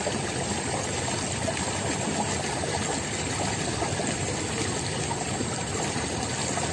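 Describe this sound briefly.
Steady trickling of running water.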